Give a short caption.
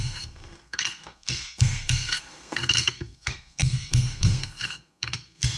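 Ball-peen hammer striking a pry bar set against a driveshaft, driving a part back off the shaft: a long run of uneven metal knocks and taps with lighter clinks between them.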